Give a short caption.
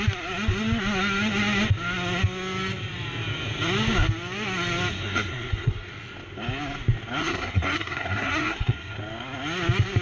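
KTM 125 two-stroke motocross bike's engine revving up and down at race pace, pitch climbing and dropping as the rider works the throttle and gears, with frequent short knocks as the bike hits ruts and bumps.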